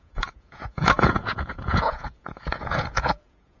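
Arrows in a quiver rattling and scraping right against the microphone as they are handled, a dense run of clicks and scrapes with a sharp knock about a second in.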